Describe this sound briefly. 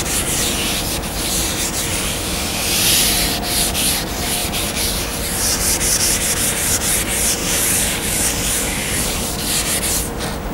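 Blackboard being wiped with an eraser: faint, steady rubbing in many short strokes.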